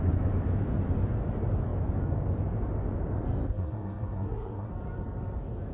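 Steady low vehicle rumble, easing a little about four seconds in, when a few faint steady tones come in.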